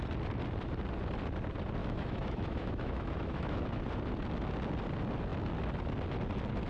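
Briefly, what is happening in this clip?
Steady wind buffeting the microphone of a rider on a Can-Am Ryker 900 three-wheeler at road speed, with the machine's engine and road noise running beneath.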